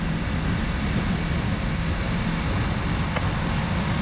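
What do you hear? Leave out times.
Motorcycle riding at road speed: the engine running steadily under heavy wind rush on the microphone.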